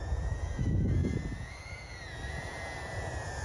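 Happymodel Mobula7 75 mm FPV whoop quadcopter in flight: its four 1102 9000KV brushless motors spin 40 mm three-blade propellers in a steady high whine that wavers slightly in pitch. A brief low rumble comes about a second in.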